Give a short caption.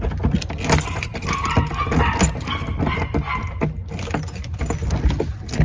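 A bunch of keys jangling and clinking against a brass lever handle and deadbolt while someone works at unlocking a front door, with many irregular sharp clicks and knocks.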